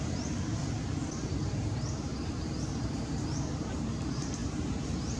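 Outdoor ambience: a steady low rumble with a short, high-pitched rising chirp repeated about once a second.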